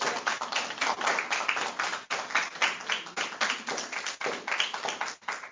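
A small audience applauding in a room: a dense, steady run of hand claps, with voices mixed in.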